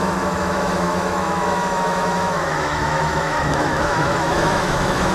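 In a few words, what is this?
drone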